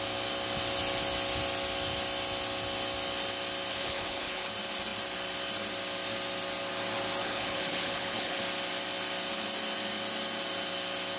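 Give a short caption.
Parkside PHD 170 D2 electric pressure washer running steadily, its motor and pump giving a constant whine, with the hiss of the high-pressure water jet striking concrete paving stones.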